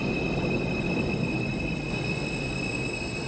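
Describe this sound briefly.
New York City Subway G train of R160 cars pulling into an underground station and braking to a stop: wheels rumbling on the rails under a steady high squeal of brakes and wheels that shifts pitch a few times.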